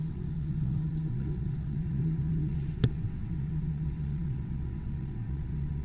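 Steady low mechanical hum inside an enclosed Ferris wheel gondola, with a single sharp click about halfway through.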